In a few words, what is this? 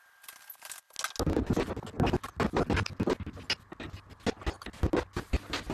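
prop shaft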